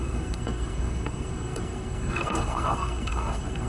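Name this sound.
wire handling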